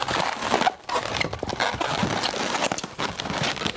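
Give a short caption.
Inflated latex 260 twisting balloons rubbing and creaking against each other as a black balloon is pulled through and worked between two loops of a red one, a dense run of crackles and scrapes with a couple of brief lulls.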